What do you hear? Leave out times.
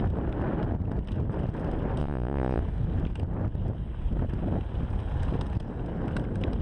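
Wind buffeting an action camera's microphone as a mountain bike rides down a rough dirt trail, with the bike rattling and knocking over bumps throughout.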